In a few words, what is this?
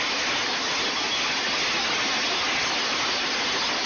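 chain trencher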